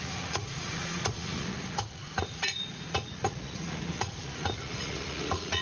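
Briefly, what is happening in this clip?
Heavy cleaver chopping raw chicken on a wooden block: a run of sharp, irregular knocks.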